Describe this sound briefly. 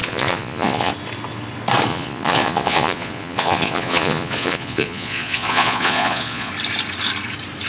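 Kitchen clatter of handling cookware and utensils.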